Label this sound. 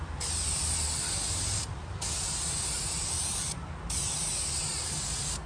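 spray can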